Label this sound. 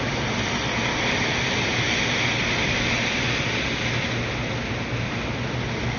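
rain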